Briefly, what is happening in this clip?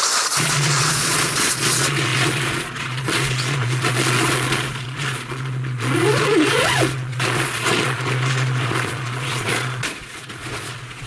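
Tent fabric rustling and crinkling as a dome tent is gathered, folded and stuffed into its carry bag, with many short rustles and light knocks.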